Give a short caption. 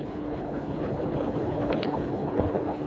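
Steady drone of a small boat's engine, over waves and wind buffeting the microphone.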